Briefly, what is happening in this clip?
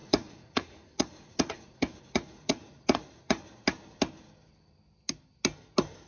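Hammer striking a steel punch against a ground-through lug nut and stud on a wheel hub, driving them out.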